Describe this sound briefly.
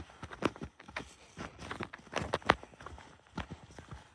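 Footsteps on a concrete path, irregular light knocks and scuffs as someone walks.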